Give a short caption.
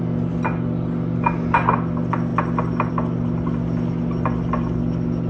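Light clicks and taps of a dry-erase marker and a ceramic bowl being handled on a stone countertop, over a steady low hum.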